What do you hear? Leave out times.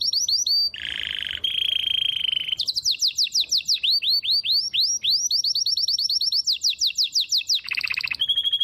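Canary singing loudly: long rolls held on one high pitch, alternating with fast runs of rapidly repeated falling notes.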